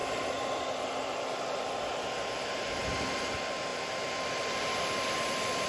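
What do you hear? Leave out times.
Handheld hair dryer blowing steadily across a wet acrylic paint pour, a rush of air with a motor whine.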